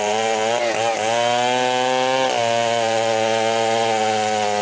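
Large two-stroke chainsaw running at full throttle while ripping a squared bengkirai timber lengthwise into boards. The engine pitch sags briefly about half a second in as the chain bites under load, then holds steady.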